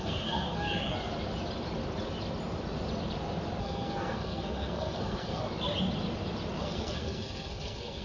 small village morning, birds chirping, Traffic sound, chicken crowing
Zoom H2n MS+XY